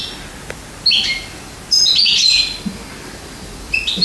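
European goldfinch singing in short bursts of high, quick notes, four phrases with pauses between them. It is a young bird of the year just beginning to sing.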